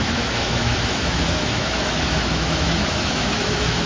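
Steady rush of flowing water in a hot-spring pool, an even hiss with no single events standing out.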